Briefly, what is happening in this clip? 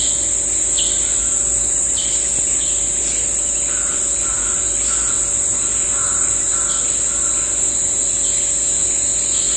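Tropical forest insect chorus.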